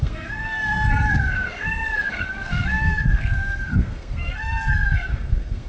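A run of short honking animal calls, each note rising then falling in pitch, several overlapping at about two or three a second, with a brief pause past the middle. Low rumbling noise runs underneath.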